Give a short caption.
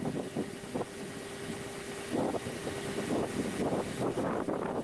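Felder FS 722 long-belt sander running with no workpiece: motor and sanding belt running steadily.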